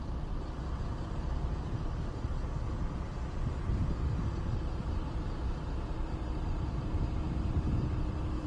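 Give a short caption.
Heavy diesel truck engines running at idle: a steady low rumble with a faint steady whine over it.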